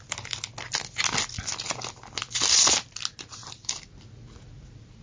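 Foil wrapper of a trading-card booster pack being torn open and crinkled by hand: a run of crinkles and rips over about four seconds, the loudest tear about two and a half seconds in.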